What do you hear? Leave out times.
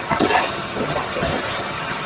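Honey garlic sauce and chicken pieces sizzling in a nonstick skillet over high heat as the honey reduces and caramelizes.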